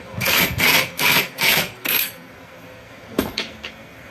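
Cordless impact wrench hammering in about five short bursts on the centre nut of a Honda Scoopy's CVT drive pulley, undoing the nut. A few light clicks follow about a second later.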